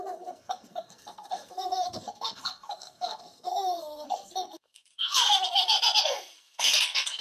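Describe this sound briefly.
A baby laughing in many short, repeated giggles.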